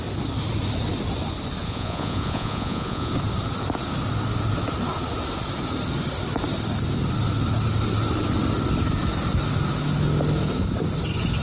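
Chorus of periodical cicadas: a steady high whine that swells and fades in waves, with a fainter lower drone beneath it. Two small clicks stand out, one about three and a half seconds in and one about six seconds in.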